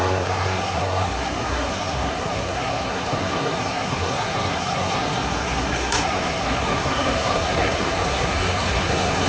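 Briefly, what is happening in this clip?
Steady drone of running diesel machinery in a boat's engine room.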